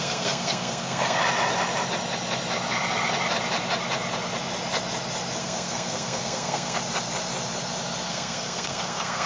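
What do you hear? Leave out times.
Airbrush spraying paint.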